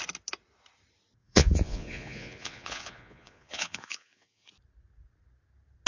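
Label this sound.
rifle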